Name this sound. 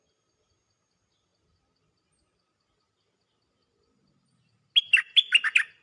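bird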